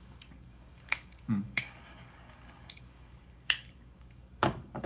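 About six sharp, separate clicks and smacks, unevenly spaced, from a cigarillo being handled and put between the lips. One is followed by a brief hiss.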